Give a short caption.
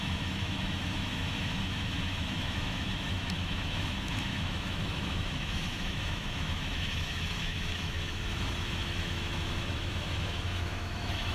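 Sport motorcycle engine running steadily at highway cruising speed, with wind rushing over the camera microphone.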